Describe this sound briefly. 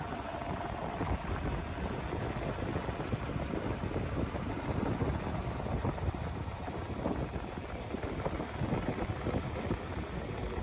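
Farm tractor engine running steadily as the tractor drives along a farm lane, heard from aboard the tractor close to the engine.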